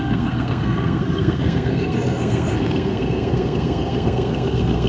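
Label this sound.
boat engine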